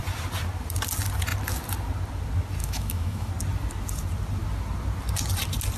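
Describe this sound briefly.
Paper documents handled by gloved hands: scattered rustling and light clicks.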